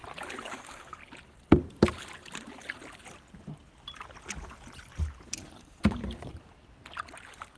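Kayak paddle strokes dipping and dripping in calm water, with a few sharp knocks: two about one and a half seconds in and one about five and a half seconds in.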